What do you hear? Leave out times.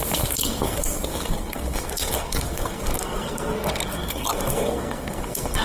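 Close-up eating: chewing and slurping of wide, flat noodles coated in a thick spicy sauce, with many small wet mouth clicks. There is a louder slurp late on as a long noodle strip is sucked in.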